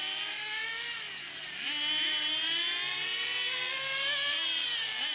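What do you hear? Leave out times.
Several nitro-powered RC buggy engines running at high revs, their shrill whine rising and falling over and over as the throttle opens and closes, with more than one engine heard at once.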